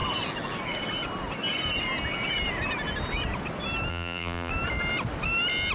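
A flock of birds calling over one another: many short, repeated, pitched calls, some arching or dropping in pitch, growing louder and denser near the end.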